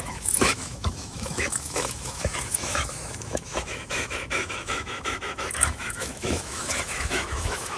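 A large dog panting close by, quick breaths coming a few times a second.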